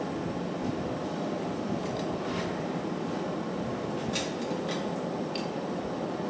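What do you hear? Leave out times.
Steady roar of glassblowing furnaces and exhaust fans, with scattered metallic clinks and taps of steel hand tools set down and picked up on a steel bench.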